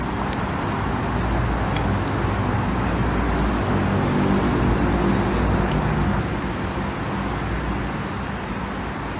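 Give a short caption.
Steady road traffic noise.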